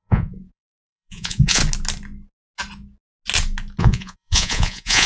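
Foil wrapper of a trading-card pack being torn open and crinkled, in about five short bursts, the longest near the end.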